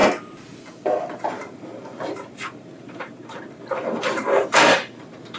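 Paper transport unit of a laser printer's finisher being slid into place by hand: quiet scrapes and clicks of plastic and metal against the printer body, with a louder knock about four and a half seconds in as it goes home.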